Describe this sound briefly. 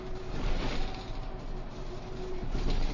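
Inside a moving trolleybus.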